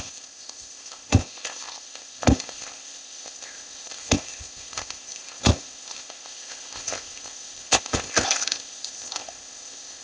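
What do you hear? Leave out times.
Hatchet chopping into a dead, splintered wooden stump.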